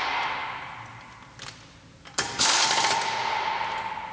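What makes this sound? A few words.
impact wrench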